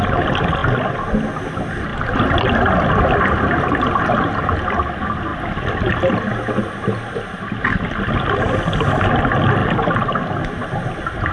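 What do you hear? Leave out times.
Scuba regulator breathing heard underwater.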